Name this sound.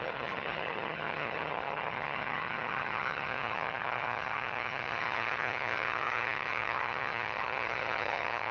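aircraft engine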